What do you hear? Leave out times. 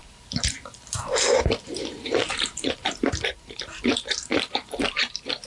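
Close-miked wet chewing and mouth smacks of someone eating creamy shrimp fettuccine alfredo: many quick, irregular sticky clicks.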